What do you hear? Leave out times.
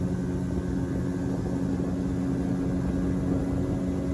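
Motorboat engine running steadily at cruising speed, with a rushing noise of water and wind.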